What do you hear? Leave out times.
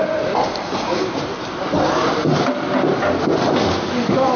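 Indoor ice rink during a youth hockey game: many overlapping voices of spectators and players, with scattered clacks and knocks of sticks and pucks and the scrape of skates on the ice.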